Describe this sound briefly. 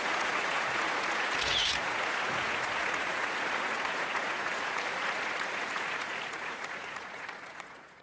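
A crowd applauding steadily.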